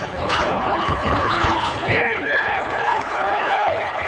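Basketball game in a gym: many voices from the crowd and players calling out over the thuds of a basketball bouncing on the court.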